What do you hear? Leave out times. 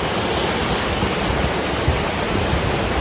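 Steady rush of a rocky woodland stream cascading down over boulders in small falls.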